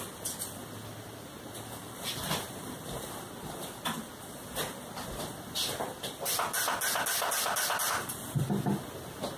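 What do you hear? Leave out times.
Off-camera paint mixing: a few clicks and knocks.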